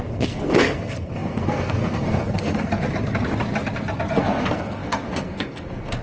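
A single sharp knock about a second in, then a few seconds of faint, uneven rustling and shuffling with small clicks.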